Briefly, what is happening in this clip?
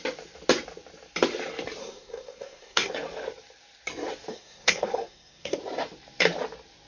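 Food frying in a pan while a utensil stirs it, with irregular scrapes and clinks against the pan over a faint steady sizzle.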